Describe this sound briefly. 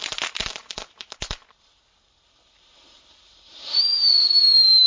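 Lesli Escalada whistling fountains (CAT 1 fireworks) going off one after another.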